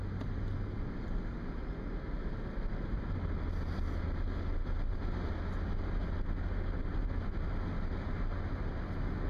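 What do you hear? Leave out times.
Car interior noise while driving: a steady low engine hum under road and wind noise, heard from inside the cabin.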